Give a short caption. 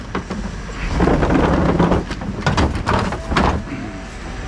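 Dennis Elite refuse truck running at the rear while a plastic wheelie bin is rumbled over tarmac and emptied, with clanks and knocks from the rear bin lift.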